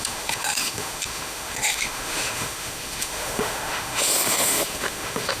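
Close-up eating sounds: a scatter of short clicks and smacks of chewing, and a slurp a little past four seconds in.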